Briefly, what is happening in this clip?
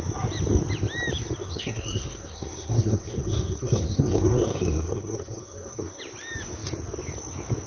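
Steady high-pitched chorus of insects, with scattered short bird chirps over an irregular low rumble.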